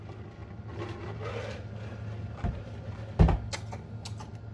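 A man drinking from a large glass mug, with soft gulping and swallowing. About three and a half seconds in there is a single knock, then a few small lip smacks.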